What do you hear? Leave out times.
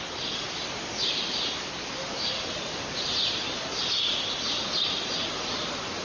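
Small birds chirping again and again in quick little clusters of short high calls, over a steady low hiss.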